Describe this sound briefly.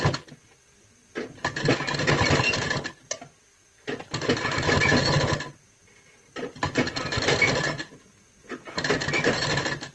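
Black domestic straight-stitch sewing machine stitching gold lace trim onto a blouse neckline.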